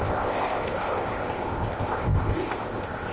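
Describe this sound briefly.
Wind buffeting the microphone in irregular low gusts over a steady outdoor hiss.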